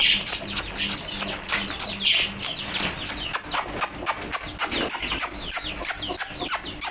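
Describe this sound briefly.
Chicks peeping.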